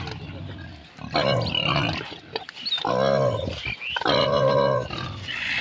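Pigs grunting: a run of about five loud, rough calls, each lasting around a second.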